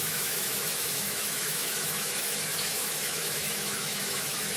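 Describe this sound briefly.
Bathroom shower running: a steady, unbroken spray of water.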